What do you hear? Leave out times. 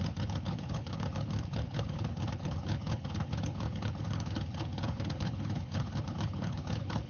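Dirt modified race car's V8 engine running at idle close by, a loud, rapid pulsing beat.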